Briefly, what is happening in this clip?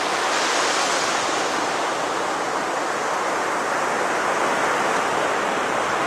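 Small ocean waves breaking and washing up the sand at the shoreline.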